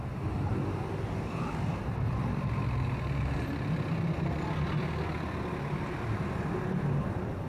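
Passenger jeepney's diesel engine running close by, a steady low rumble that is loudest through the middle, with street traffic around it.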